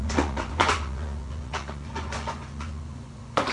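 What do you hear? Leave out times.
Scattered knocks and clatters of small objects being handled away from the microphone.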